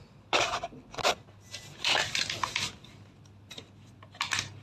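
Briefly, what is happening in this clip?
Shotgun shells being loaded by hand into a pump-action shotgun's tube magazine.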